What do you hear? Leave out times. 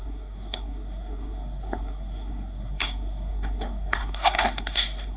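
Small hard clicks and taps as a herb grinder and plastic container lids are handled and set down on a table.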